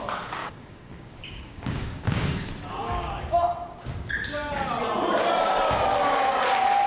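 Basketball bouncing on a hardwood gym floor, then spectators cheering and shouting from about halfway through, with one long held call near the end, as a basket is scored.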